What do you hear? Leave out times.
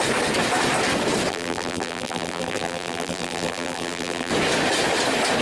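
Steam-hauled passenger train running along the line: a steady, unbroken noise of wheels on the rails.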